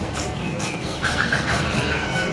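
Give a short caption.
Eel being scraped, coated in ash, along the blade of a bonti (a curved knife set upright on the ground): short rasping scrapes.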